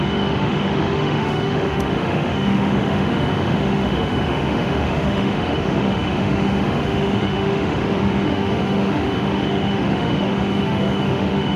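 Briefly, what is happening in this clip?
Steady hum of a W7-series Shinkansen train standing at the platform: its auxiliary equipment and cooling fans run continuously, with a low drone and a thin high whine over it.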